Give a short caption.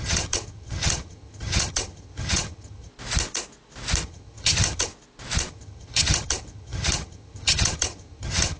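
Makeup sounds looped into a rhythmic beat.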